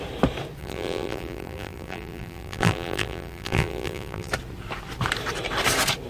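Plastic Blu-ray case being handled and opened: two sharp plastic clicks about a second apart as the case snaps open, the second the louder, then a brief rustle as the hinged inner disc tray is turned.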